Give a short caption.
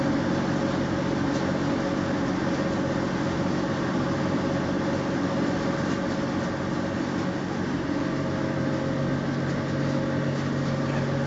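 Sawdust charcoal briquette-making machinery, a screw briquette press and a sawdust dryer, running with a continuous loud hum and drone.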